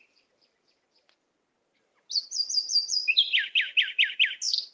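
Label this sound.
songbird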